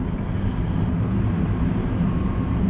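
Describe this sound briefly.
Steady low rumble and hum inside a moving cable car gondola as it travels along its cable.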